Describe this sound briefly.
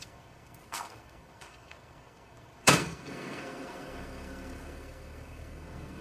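A few sharp knocks.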